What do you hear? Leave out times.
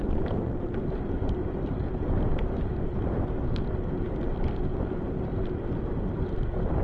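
Bicycle riding on an asphalt path heard from a camera mounted on the bike: the knobby tyre rolls with a steady hum and rumble, with wind noise and scattered light knocks and rattles as the bike rides over bumps.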